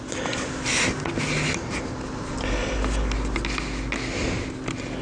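Light handling noise as a large magneto-optical disc is held and turned by its rim: a few small sharp clicks and soft rustles, over a faint steady hum.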